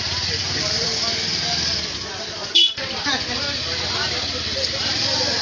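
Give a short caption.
A steady, low engine hum runs under faint background voices.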